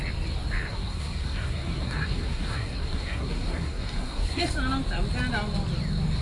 Hsichih, New Taipei City - An old man with a duck
Early in the morning a group of elderly people in the lake, Being fed the ducks on the lake, Binaural recordings